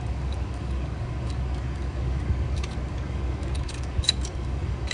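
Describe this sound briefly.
Small metallic clicks and taps from the lamp-house parts and screws of a Bell & Howell Filmo projector as they are handled and lined up.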